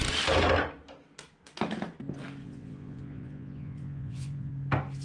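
Cordless Milwaukee impact wrench running in one short burst of under a second, spinning the nut off a Land Cruiser's tie-rod end, followed by a few clicks and knocks of tools. About two seconds in a steady low hum starts and holds.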